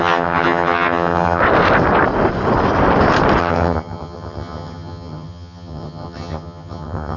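Wind buffeting the microphone in heavy gusts, which drops away suddenly about three and a half seconds in, leaving a much quieter rush.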